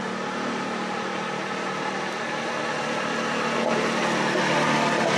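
A motor vehicle's engine running with a steady low hum that grows louder toward the end as it comes nearer.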